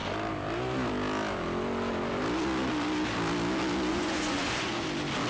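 Motocross bike engines revving hard, the pitch climbing and dropping again and again as the throttle is worked.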